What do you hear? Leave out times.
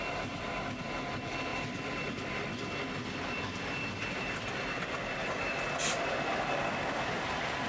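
Two diesel locomotives running light, their engines and wheels growing steadily louder as they approach and pass.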